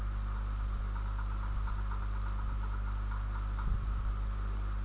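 Steady electrical mains hum with hiss, picked up by the recording setup, with faint rapid insect-like chirping in short runs and a couple of soft low thumps about four seconds in.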